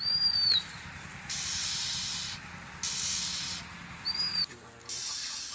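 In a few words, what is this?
owl chick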